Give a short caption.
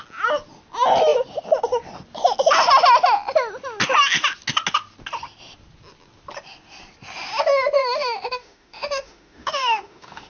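A young child's high-pitched voice laughing and babbling in many short bursts, with brief pauses in between.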